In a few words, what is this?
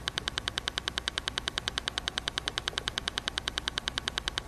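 click track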